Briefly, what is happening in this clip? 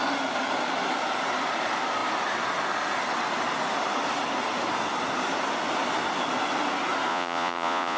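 A red regional electric multiple unit running away.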